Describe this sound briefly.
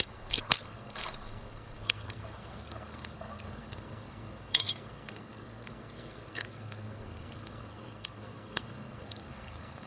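Red gelatin (Jello) being squashed on pavement under a football boot and squeezed by hand.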